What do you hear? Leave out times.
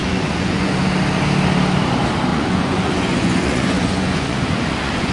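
Freight train of cargo wagons rolling past close by, mixed with road traffic driving by in the foreground.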